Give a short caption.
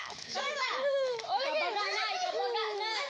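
Several children's voices calling out over one another, high-pitched and overlapping.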